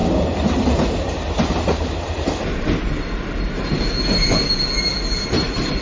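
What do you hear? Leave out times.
Electric model train of plastic oil tanker wagons rolling over plastic track with a steady rumbling clatter.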